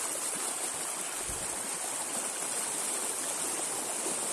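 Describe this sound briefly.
Fast-flowing river water rushing past in a steady, loud, even wash.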